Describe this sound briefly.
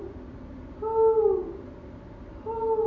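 A woman imitating an owl.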